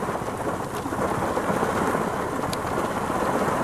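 Steady rain pattering on a surface, an even, dense hiss with no breaks.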